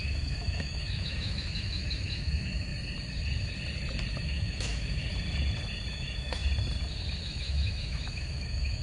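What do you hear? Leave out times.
Night insects in a forest chorus, a steady high-pitched buzz with pulsing trills layered over it, along with a few faint clicks.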